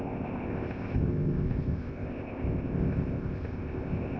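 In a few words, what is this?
vehicle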